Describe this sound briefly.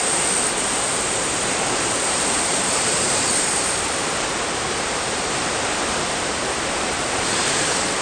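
Steady rushing noise, with a faint high whine that comes and goes several times as the Huina 1593 RC excavator's electric motors move its arm.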